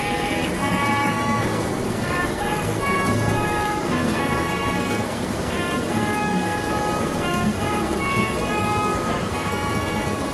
Český Krumlov, Tschechische Republik - Krumauer Turmfanfare
Český Krumlov, Czech Republic